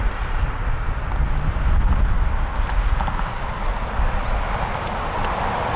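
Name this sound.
road traffic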